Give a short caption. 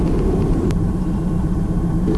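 Steady low rumble of a car in motion, heard from inside the vehicle. A slightly higher hum swells and fades a few times, and there are a few faint clicks and rattles.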